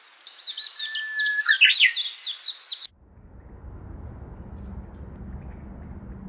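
Small birds chirping in a rapid run of quick falling chirps, with one short held whistle, cut off abruptly after about three seconds. After the cut there is only faint outdoor background noise with a low hum.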